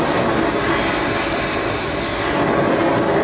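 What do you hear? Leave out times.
Gas torch flame hissing steadily as it plays on a steel crank web, heating it to expand it for a shrink fit, swelling louder a couple of times.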